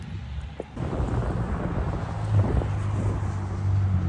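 Wind buffeting a phone's microphone, a loud, rough low rumble that starts about a second in and carries on.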